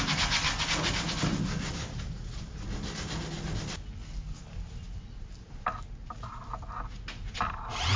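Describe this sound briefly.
Hand sanding of cured Bondo body filler with 80-grit sandpaper on a hand-held pad.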